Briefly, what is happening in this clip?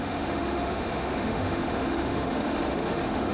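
Electric commuter trains standing at a station platform.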